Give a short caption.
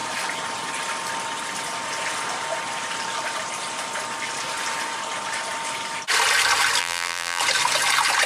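Hot-spring water overflowing the edge of a wooden bath tub, a steady rush and trickle.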